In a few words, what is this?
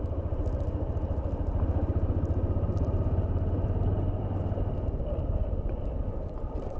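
motorcycle engine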